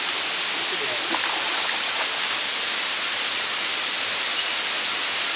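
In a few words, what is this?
stream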